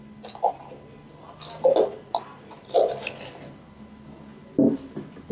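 A small plastic scoop scraping and crunching into bicarb soda powder in a plastic jar, with short plastic clicks and rustles, and one sharper, louder knock about four and a half seconds in.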